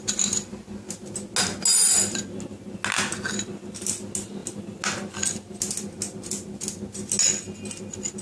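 Spoon clinking and scraping against a glass bowl while scooping out ghee: scattered sharp clinks, the loudest about one and a half seconds in.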